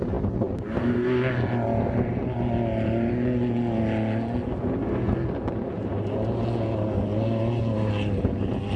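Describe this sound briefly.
Off-road trophy truck engines running hard as the trucks race past on a dirt desert course, the engine note wavering up and down through two long passes.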